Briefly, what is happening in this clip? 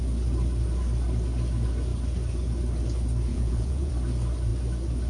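Fish-room aquarium equipment running: a steady low electrical hum with an even watery hiss of moving, bubbling tank water.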